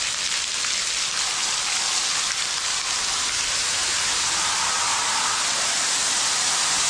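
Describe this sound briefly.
Fine water spray falling from the ceiling of a stone grotto shower tunnel onto the pebble floor, a steady rain-like hiss.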